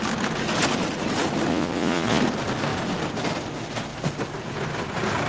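Two-man bobsleigh running down the ice track: a steady rushing hiss of the runners on the ice, with faint ticks.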